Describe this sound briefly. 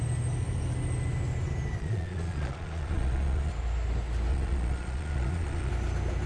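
Diesel engine of a Peterbilt 389 glider truck under way, heard inside the cab: a steady low drone with a thin whistle that rises and falls.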